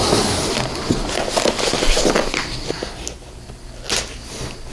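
Cardboard and plastic packing being handled: quiet rustling and crinkling with scattered light clicks and taps, and one sharper click about four seconds in.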